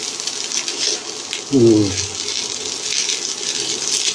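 Fried rice sizzling in a wok as a metal spoon stirs and scrapes through it, with scattered light crackles. A brief voiced sound about two seconds in.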